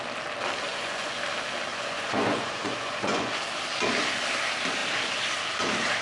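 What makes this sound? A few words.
wok frying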